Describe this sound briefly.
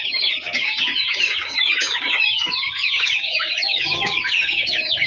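A flock of village chickens clucking and calling at a feed trough, a dense, continuous chatter of many short high calls.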